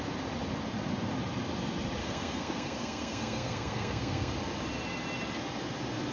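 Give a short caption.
Electric multiple-unit passenger train pulling into the far platform and slowing, a steady low rumble of wheels and motors across the tracks.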